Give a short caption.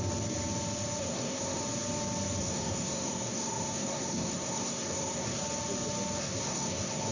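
CNC metal spinning machine forming a sheet-metal fan impeller shroud: the roller rubs against the spinning blank on the mandrel over a steady machine hum.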